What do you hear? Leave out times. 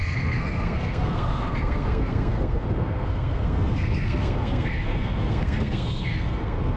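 Rental go-kart running at speed on an indoor track, heard from a camera mounted on the kart: a steady rush of motor and wind noise, with several short, high tyre squeals as it slides through corners.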